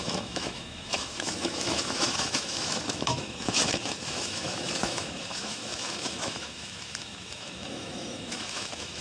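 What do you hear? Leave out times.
Handling noise from a Diesel business bag's woven shoulder strap being turned in cotton-gloved hands: fabric rustling in bursts, with a few sharp clicks of its plastic snap hook and buckle.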